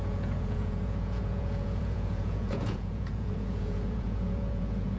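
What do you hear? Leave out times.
Earthmoving machinery running steadily.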